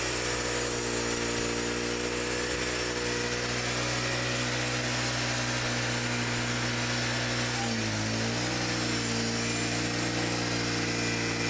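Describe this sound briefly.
Wood-Mizer LT35 band sawmill running under load, its band blade cutting through a pine log over the steady note of the mill's engine.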